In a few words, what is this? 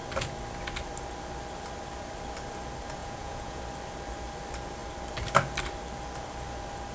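computer mouse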